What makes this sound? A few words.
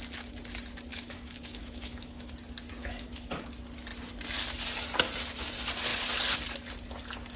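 spice shaker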